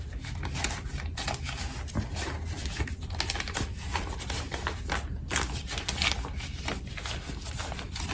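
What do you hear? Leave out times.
Plastic piping bag crinkling irregularly as hands squeeze and push a thick lightweight-spackling 'frosting' down toward the tip.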